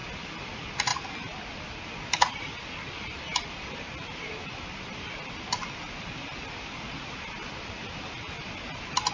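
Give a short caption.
Computer mouse clicking at irregular intervals, a dozen or so sharp clicks with a few quick double-clicks, over a steady background hiss.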